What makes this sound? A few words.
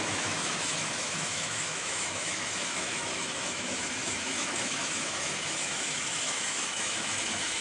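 model train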